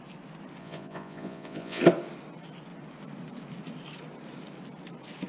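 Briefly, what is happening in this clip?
Thin copper winding wire from a microwave transformer coil being unravelled by gloved hands: faint rustling and light ticks.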